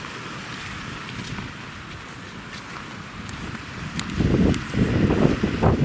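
Strong wind rushing through palm fronds and brush. About three and a half seconds in, gusts start buffeting the microphone with a loud, low rumble.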